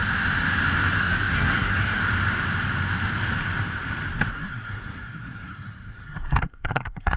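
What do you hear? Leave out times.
Steady rush of airflow over a helmet-mounted camera microphone as a skydiver descends under an open parachute canopy.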